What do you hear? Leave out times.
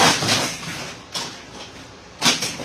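Old, decayed liner being torn and pried off the inside of a Vendo 81 soda machine door, breaking away in pieces: irregular tearing, scraping and knocking, with several sharp louder strokes.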